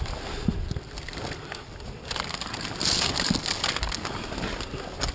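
Rustling and scraping from the climber's gloves and jacket against the rock, with sharp clicks and clinks from the fixed steel chain being gripped. A louder burst of rustling comes about three seconds in.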